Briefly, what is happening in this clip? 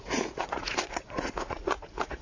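Close-miked eating sounds: a person chewing and biting food.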